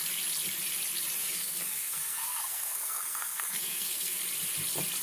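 Kitchen tap running steadily, its stream splashing onto a wire rack in a stainless steel sink.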